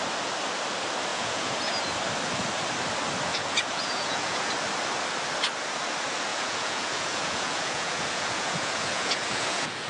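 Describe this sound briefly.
Storm surf breaking and washing up a sandy beach, a steady loud rush with wind buffeting the microphone.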